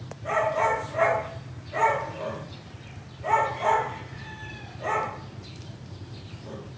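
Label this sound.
dog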